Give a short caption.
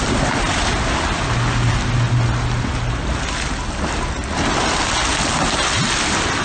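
Swimming-pool water sloshing and splashing in waves against the pool walls, stirred up by earthquake shaking.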